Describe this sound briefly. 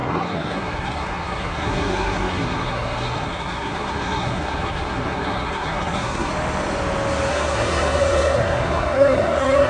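Engines of a pickup truck and a truck-mounted forklift running steadily while the forklift unloads a box truck body from a trailer.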